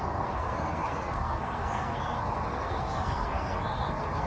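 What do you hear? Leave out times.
A feeding flock of geese calling continuously, many overlapping honks merging into a steady chatter, with a low rumble underneath and a few short, higher calls of smaller birds scattered through it.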